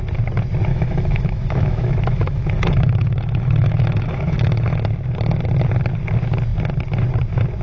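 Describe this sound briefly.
Steady low rumble of wind on the microphone mixed with water rushing and splashing along the hulls of a Prindle 16 catamaran sailing at speed.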